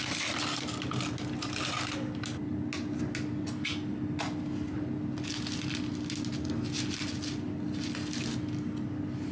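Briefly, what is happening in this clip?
Baking paper crinkling around a crusty homemade rosemary and sea salt loaf.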